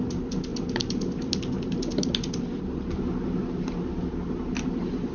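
Small plastic clicks and ticks of fingers handling a tiny lens protector film on a DJI Pocket 2 camera's lens housing: a quick run of ticks about half a second in, then a few single clicks, over a steady low hum.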